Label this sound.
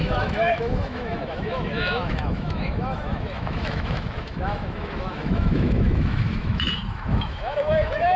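baseball bat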